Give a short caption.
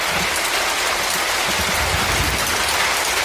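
Steady rain falling.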